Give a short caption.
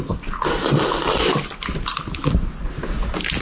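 French bulldog breathing noisily through its short nose in several bursts.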